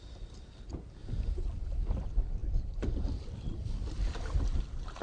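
Wind buffeting the microphone, louder from about one and a half seconds in, over water lapping against a small boat. A few sharp clicks and knocks come from handling the landing net and the lure's hooks.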